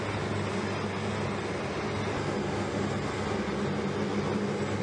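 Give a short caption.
Lockheed KC-130J Super Hercules turboprop engines running on the ground: a steady propeller drone with a high turbine whine.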